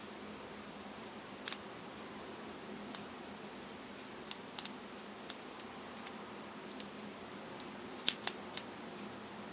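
Small, sharp clicks from an Olympus Zuiko 50mm f/1.8 lens being handled and twisted on an Olympus OM20's lens mount. They come singly at irregular intervals, with the loudest cluster of two or three quick clicks near the end.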